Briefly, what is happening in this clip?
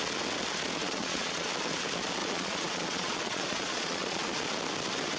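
Steady rain falling on leaves and wet rock, a dense even hiss with no let-up.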